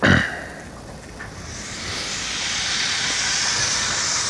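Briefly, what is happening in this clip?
Saddle-tank steam locomotive moving off with its train.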